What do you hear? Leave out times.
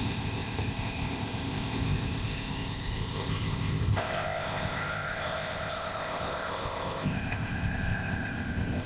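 M1 Abrams tank on the move, its gas turbine engine giving a steady high whine over the rumble of the running tracks.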